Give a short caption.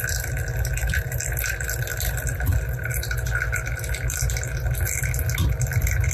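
Espresso trickling faintly from a Flair Pro 2 manual lever espresso maker into a glass cup, mid-shot at a steady pressure of about 7 bars, with a couple of small clicks.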